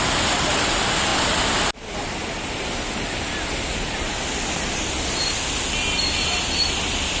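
Steady outdoor rushing noise, largely wind on the microphone over open water. It changes abruptly to a softer rush about one and a half seconds in, and drops again near the end.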